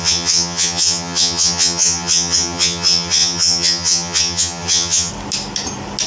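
Torch push-button switch clicking as it is pressed and released over and over, a steady run of about four sharp clicks a second. The switch now works freely, with a screw and washer standing in for its broken plastic pusher.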